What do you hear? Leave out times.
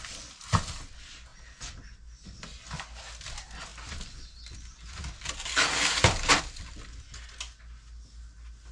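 Frozen wrapped packages and fabric storage bins being handled and set into a chest freezer: irregular knocks and thuds with rustling of the wrapping and bins.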